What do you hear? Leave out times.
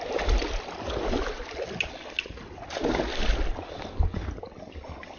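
Water splashing and sloshing in irregular bursts, with a few sharp clicks.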